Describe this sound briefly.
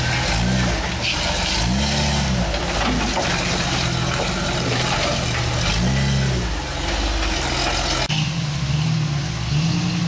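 Lifted Jeep Cherokee XJ's engine being blipped up and down in repeated short surges while crawling over rocks, with occasional knocks.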